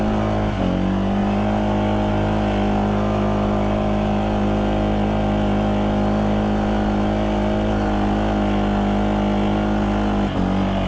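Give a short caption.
Off-road vehicle engine held at high revs under load on a steep climb.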